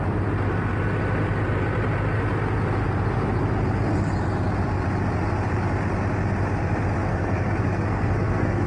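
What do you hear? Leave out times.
Tractor-powered wheat thresher running steadily as wheat sheaves are fed in: the tractor engine and the thresher make one loud, continuous mechanical din.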